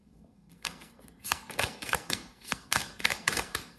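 A deck of tarot cards being shuffled by hand. After a quiet first second it gives a quick run of card slaps and flicks, about four a second.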